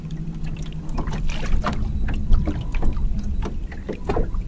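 Choppy water slapping against the hull of a small fishing boat in strong wind: irregular splashes over a low wind rumble, with a steady motor hum underneath that steps up slightly in pitch about a second in.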